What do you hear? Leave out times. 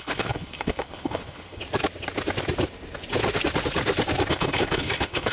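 Grit and debris rattling in quick irregular clicks as they are sucked up a shop vacuum hose from the bilge.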